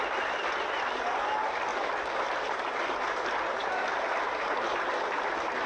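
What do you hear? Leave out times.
Audience applauding, with voices mixed in.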